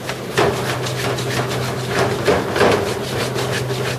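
Palm of a hand wiping an inked copper engraving plate dressed with whiting, in quick repeated brushing strokes to lift the plate tone before printing; a few sharper strokes about half a second in and near three seconds.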